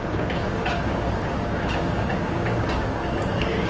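Low, steady room hum with faint ticks scattered irregularly through it.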